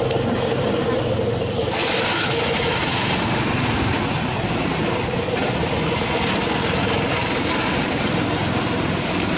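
A motor running steadily, like an engine idling, with a faint held tone that drops out and returns.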